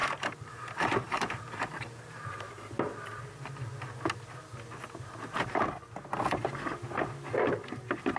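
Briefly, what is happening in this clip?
Irregular clicks, knocks and scraping of a heater core and the plastic parts of its heater case being handled and fitted into the heater box.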